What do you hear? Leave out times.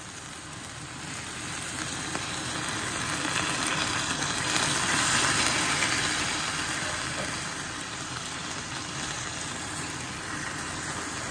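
Marinated beef galbi frying in a cast iron pan, sizzling steadily.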